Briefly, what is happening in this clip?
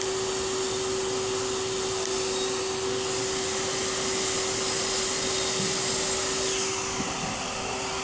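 Steady motor hum of a bee vacuum running, holding one pitch throughout.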